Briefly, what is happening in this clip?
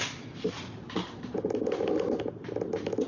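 A single sharp click.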